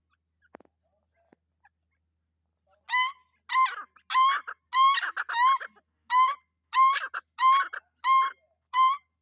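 Grey francolin calling: a run of about ten loud, ringing notes, each hooking upward at the end, repeated roughly every two-thirds of a second and starting about three seconds in. Extra notes overlap the series in the middle, as if a second bird joins in.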